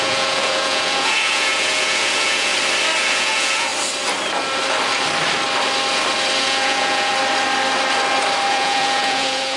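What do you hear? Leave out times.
Sawmill machinery with circle saws running: a steady humming whine over a noisy din.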